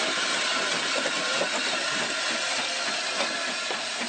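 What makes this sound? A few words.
steam locomotive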